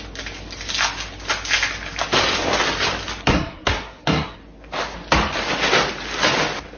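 A Ziploc bag full of Lotus Biscoff cookies crinkling as it is handled, then a meat mallet pounding the bag against a granite countertop, crushing the cookies. About seven sharp knocks come less than a second apart.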